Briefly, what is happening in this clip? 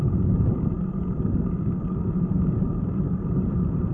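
Steady wind and road rumble on the microphone of an action camera riding on a moving bicycle.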